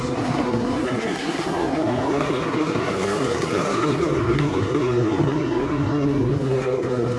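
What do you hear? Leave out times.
Several race-prepared muscle cars lapping at racing speed, their engines working hard, with pitch rising and falling as they accelerate out of and lift into corners.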